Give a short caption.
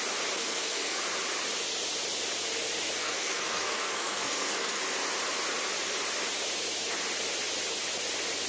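Zenith STOL CH750 light aircraft in cruise: the engine and propeller drone steadily under a loud, even rush of wind noise on the camera.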